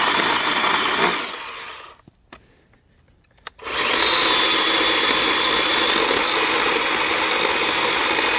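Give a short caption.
Greenworks 40V 12-inch battery chainsaw's electric motor whining as it cuts through a thick log.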